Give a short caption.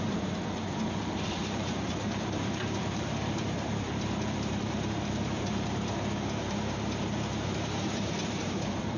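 Engine-driven paddy thresher running steadily at an even pitch while threshed rice grain pours from its chute into a metal basin.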